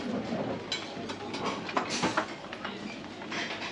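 Dining-room din aboard a passenger ferry: a steady low rumble with scattered clinks of dishes and cutlery, sharpest around two seconds in, and faint voices in the background.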